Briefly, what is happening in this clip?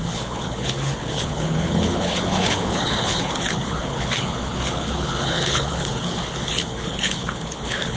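Metal spoon worked round under an orange's peel, separating the rind from the fruit with faint crackling and many small scattered clicks.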